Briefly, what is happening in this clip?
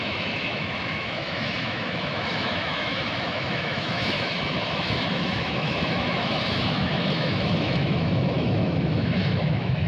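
Boeing 737-200's Pratt & Whitney JT8D turbofan engines running as the jet taxis.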